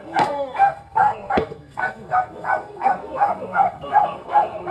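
A dog barking rapidly and evenly, about two to three barks a second. Two sharp smacks in the first two seconds: a frying pan hitting the attacking alligator.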